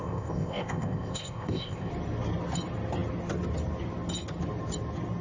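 Hydraulic metal-chip briquetting press running: a steady hum from the power unit, with frequent irregular sharp metallic clinks.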